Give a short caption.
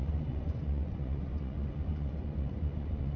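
Heavily loaded truck heard from inside the cab, its engine and tyres giving a steady low drone as it runs down a long grade. A few faint clicks sound now and then.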